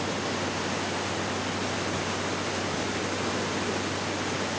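Steady rush of Maria Cristina Falls, a tall twin-plume waterfall falling into a rocky whitewater river.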